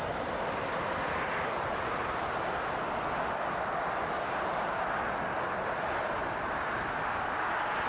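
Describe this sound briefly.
Steady motorway traffic noise: heavy lorries and cars passing at speed, a continuous blend of tyre noise and engine drone.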